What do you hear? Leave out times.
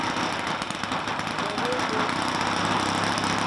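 OS-91 four-stroke glow engine with a 14-inch propeller on a large control-line model airplane, held on the ground and running at a steady low speed ahead of launch.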